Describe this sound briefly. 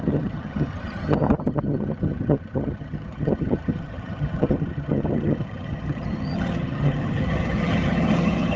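Peterbilt 379 semi truck's diesel engine idling steadily.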